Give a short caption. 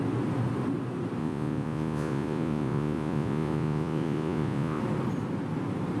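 A stationary 113 series electric train gives off a steady, even hum from its onboard equipment, with no change in pitch or loudness.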